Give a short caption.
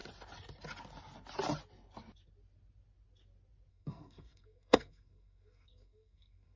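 Hands unpacking skincare products: paperboard boxes rustling and scraping as a jar is slid out, with a few sharp plastic clicks.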